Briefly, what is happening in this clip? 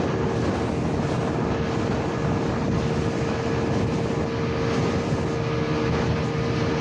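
Speedboat's outboard motor running steadily at speed, a constant hum, under wind buffeting the microphone and water rushing past the hull.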